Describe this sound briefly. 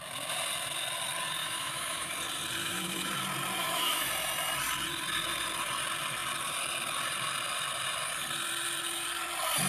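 Small bench drill press motor starts suddenly and runs with a steady whine.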